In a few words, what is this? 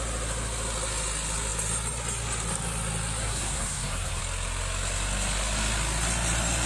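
tractor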